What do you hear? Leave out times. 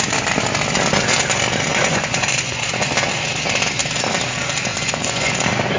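Electric arc from an inverter stick welder crackling steadily as the electrode burns into steel rebar to cut it, over a low steady hum.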